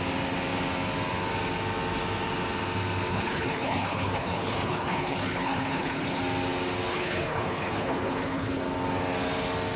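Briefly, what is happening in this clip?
Steel belt cooler and the plant machinery around it running: a steady mechanical drone of several held tones over an even hiss.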